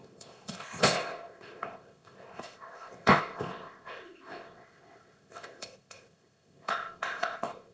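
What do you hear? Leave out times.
Scattered metallic clicks and clanks as a bar clamp is loosened and a metal speed square is taken off the frame's corner on a wooden workbench.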